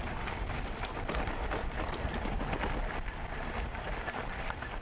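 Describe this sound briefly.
Mountain bike being ridden along a rough gravel trail: a steady low rumble of wind on the microphone and tyre noise, with frequent small clicks and rattles from the bike over stones.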